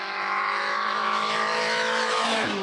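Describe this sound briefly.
Rally car engines at full throttle on a tarmac stage, revving hard through the gears.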